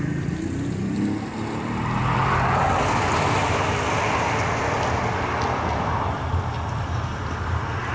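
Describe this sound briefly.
Car driving slowly.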